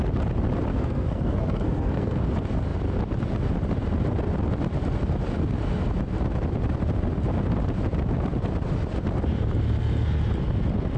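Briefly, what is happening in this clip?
Side-by-side UTV under way.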